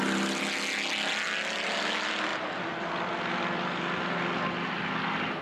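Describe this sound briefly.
Several racing cars' engines running hard as the cars climb away uphill, their notes overlapping and rising through the gears.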